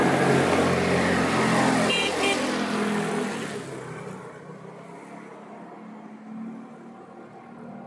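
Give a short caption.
A motorcycle passes close by with its engine running loud.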